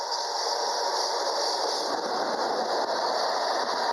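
Freight train passing close by: an FS E.652 electric locomotive goes past, then flat wagons loaded with steel rails roll by, their wheels running over the track. The sound is a steady, continuous rolling noise that grows slightly louder.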